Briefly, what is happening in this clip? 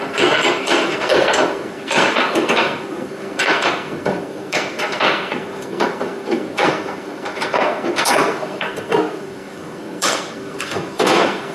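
Drill backing out a long microwave mounting screw.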